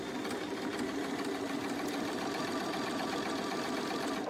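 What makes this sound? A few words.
sewing machine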